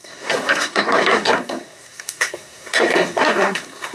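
Handling noise in two bursts of about a second and a half each: rustling and scraping with small clicks as hands work on the rudder cable inside a carbon-fibre kayak's cockpit.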